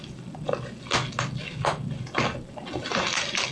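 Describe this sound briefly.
Cardboard earphone packaging being handled and opened.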